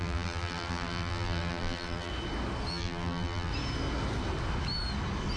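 A flock of gulls giving short, high, curving cries, several of them scattered through, over a loud, steady rumble and rush of noise.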